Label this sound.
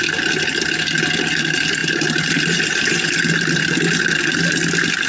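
water filling pot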